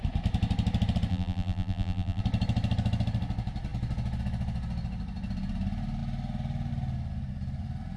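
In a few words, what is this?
motorcycle engine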